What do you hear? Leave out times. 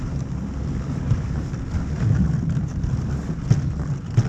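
Dog sled gliding over a packed snow trail: a steady low rumble from the runners and sled frame, broken by several sharp knocks as the sled jolts over bumps.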